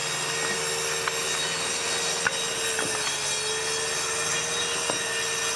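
Handheld electric circular saw running under load as it trims the ends of softwood boards flush. A steady whine with a slight dip in pitch about halfway, over a broad hiss of cutting, and a few light knocks.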